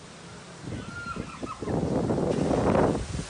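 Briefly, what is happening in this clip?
A log-flume boat comes down into the water.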